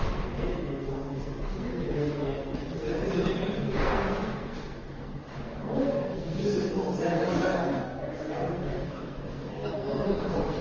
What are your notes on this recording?
In the Mercator corridors, students are joking and buying cans. There's a huge reverb.